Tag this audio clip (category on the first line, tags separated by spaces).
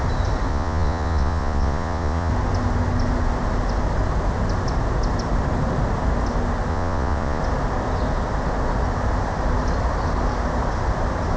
Soundscapes > Nature
natural-soundscape nature soundscape phenological-recording meadow alice-holt-forest raspberry-pi field-recording